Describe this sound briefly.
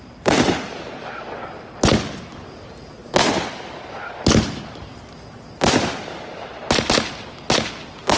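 A fused chain of consumer firework cakes going off.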